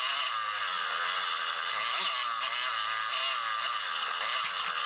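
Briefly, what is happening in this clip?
Motocross dirt bike engines racing, revving up and down continuously with their pitch rising and falling.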